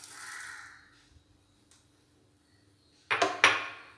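Fennel seeds pouring into a dry non-stick frying pan of whole spices: a soft hiss of falling seeds that fades out about a second in. About three seconds in comes a short, louder clatter.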